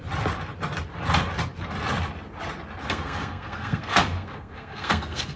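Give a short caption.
Hands handling Hornby model railway carriages and a locomotive on the track close to the microphone: irregular plastic clicks, knocks and rustling, with no motor running.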